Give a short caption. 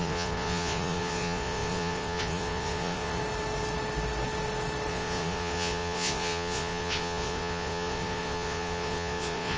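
Steady electrical hum with a thin whine over even hiss, with a few faint clicks scattered through.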